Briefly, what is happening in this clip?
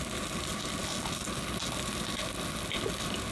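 Slices of Spam sizzling as they fry in a small skillet on a Jetboil camp stove, with sharp clicks of a utensil against the pan.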